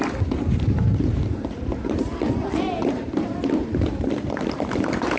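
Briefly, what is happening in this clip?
Footsteps striking a stage floor, a scatter of sharp footfalls, over a low murmur of voices.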